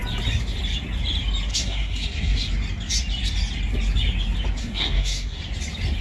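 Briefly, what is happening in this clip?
Small birds chirping and twittering continuously, over the soft crunching of a young rabbit chewing a leaf.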